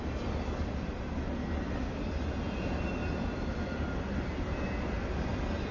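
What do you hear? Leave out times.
Enclosed autorack freight cars rolling past on steel wheels: a steady rail rumble.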